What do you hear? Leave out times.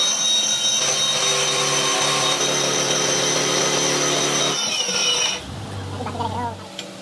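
Vertical milling machine cutting a steel block in the vise, with a steady high whine over the cutting noise and a couple of brief breaks.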